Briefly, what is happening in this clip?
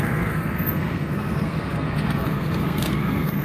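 A car's engine and tyre noise heard from inside while driving at speed.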